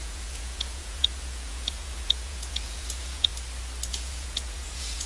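Computer mouse clicking, about ten short, sharp clicks at uneven intervals, over a steady low electrical hum.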